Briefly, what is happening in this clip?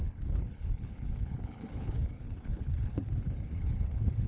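Dirt bike engine under way on a trail over a heavy low rumble.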